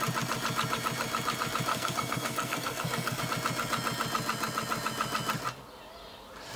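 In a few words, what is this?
sewing machine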